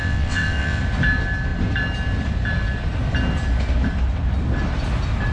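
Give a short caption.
Canadian Pacific diesel freight locomotive rumbling past, hauling covered hopper cars.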